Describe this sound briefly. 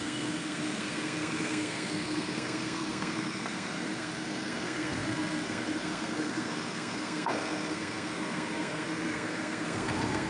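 Siemens Siplace X4 SMT pick-and-place machine running a test cycle: a steady mechanical hum from its drives and fans.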